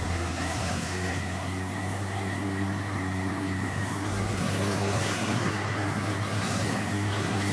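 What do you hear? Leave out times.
Diesel engine of heavy construction machinery running steadily with a low hum.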